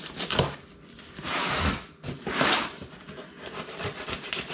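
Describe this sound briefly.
A cardboard box being opened by hand: packing tape slit and peeled away and cardboard rubbing and scraping.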